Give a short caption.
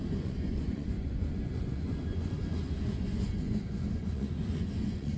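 Freight train cars rolling past on the track: a steady low rumble of steel wheels on rail.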